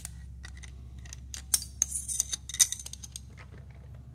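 A flurry of light metallic clicks and rattles, as small metal parts or chips are handled around a machine vise. They are densest and loudest in the middle and thin out to a last click near the end.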